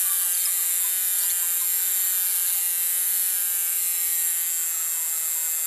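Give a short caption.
Pneumatic impact wrench running continuously under load as it drives a sleeve installer, pressing a cylinder repair sleeve into an engine block: a steady high-pitched whine with many overtones. The tight press fit makes the sleeve hard to push in, and the wrench is short of air supply.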